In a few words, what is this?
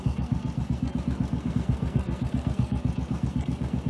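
motorcycle engine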